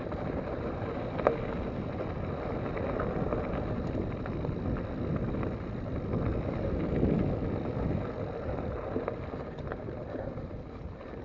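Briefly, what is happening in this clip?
Mountain bike riding fast over a dirt and loose-stone singletrack: steady tyre and rolling noise with wind on the microphone, broken by knocks and rattles over bumps.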